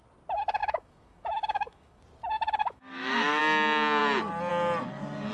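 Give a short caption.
A run of farm animal calls from clips edited together. First come scattered short bird calls.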